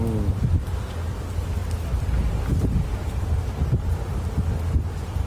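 Wind buffeting a phone microphone outdoors, a steady low rumble, with a brief hum from a man's voice a little under half a second in.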